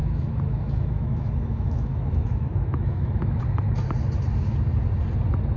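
Steady low outdoor background rumble, with a few faint short ticks.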